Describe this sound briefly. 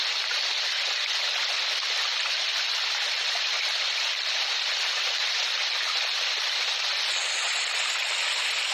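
A small stream cascading over rocks.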